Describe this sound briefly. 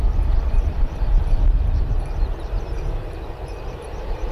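Low, fluctuating rumble of a jet airliner's engines, an Airbus A321ceo with CFM56 engines, mixed with wind buffeting the microphone.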